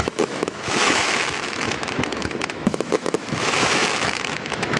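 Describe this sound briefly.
Aerial fireworks display.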